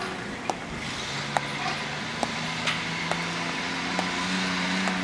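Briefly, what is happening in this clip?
Two sharp clicks of a Tomb guard's hard-soled shoes on the stone plaza.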